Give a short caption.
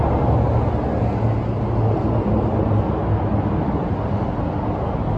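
Steady, loud noise of Interstate 80 freeway traffic passing close by.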